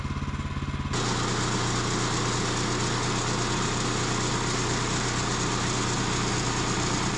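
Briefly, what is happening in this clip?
Portable bandsaw mill running: its small gas engine holds a steady hum while the band blade saws through a log, adding a loud hiss.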